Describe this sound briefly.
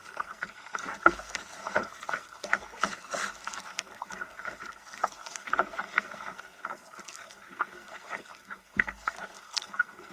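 Choppy river water splashing and lapping against a plastic kayak's bow as it moves through the current, in many small irregular splashes. A faint steady tone runs underneath.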